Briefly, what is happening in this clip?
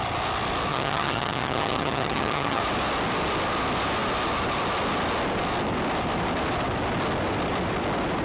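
Yamaha XTZ 750 Super Ténéré parallel-twin engine running steadily under way on a dirt track, heard from on board, mixed with wind on the microphone. The whole is loud and unbroken, its note wavering a little with the throttle.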